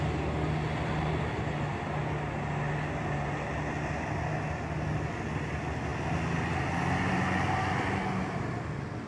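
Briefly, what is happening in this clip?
Coach diesel engine running as the bus pulls out.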